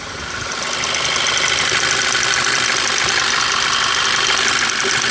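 Volkswagen Jetta GLI's turbocharged four-cylinder engine idling, growing louder over the first two seconds, with a fast, even high ticking on top. The oil filler cap is off, letting unmetered air in, so the engine runs lean and the ECU is richening the mixture.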